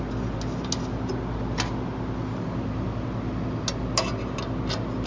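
Scattered light metal clicks and taps from handling the swing down arm's securing bolts on the steel shelf, over a steady low hum. Near the end the clicks come faster and louder.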